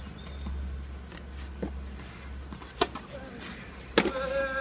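Two sharp knocks of a tennis ball, about three seconds in and again a second later, the second followed by a short held call from a voice near the end.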